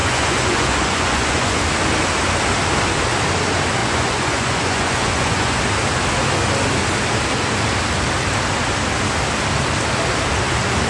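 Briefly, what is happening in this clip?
Heavy rain pouring down onto tiled paving and plants, a steady, even hiss of falling and splashing water.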